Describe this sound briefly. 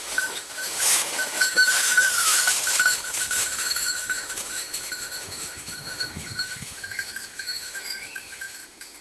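A small bell on a hunting dog rings steadily as the dog runs through the undergrowth.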